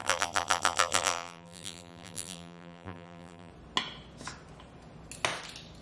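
Light clicks and taps of plastic measuring spoons against a small spice jar: one sharp click, then a quick run of about ten taps lasting about a second, then scattered single clicks as the jar's lid is put back on.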